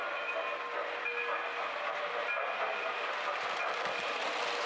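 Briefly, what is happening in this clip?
Model train running on layout track.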